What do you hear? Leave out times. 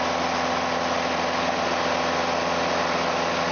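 Small private plane's engine and propeller running steadily at climb power after take-off, a loud, unchanging drone with a constant pitch, heard inside the cabin.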